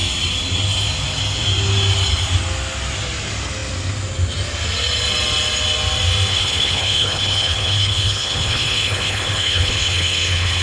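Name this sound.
power tool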